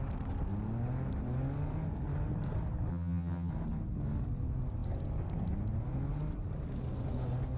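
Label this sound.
car engine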